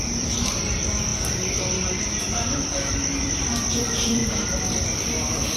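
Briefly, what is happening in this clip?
Insects, crickets or similar, giving a steady high-pitched drone over faint outdoor background noise.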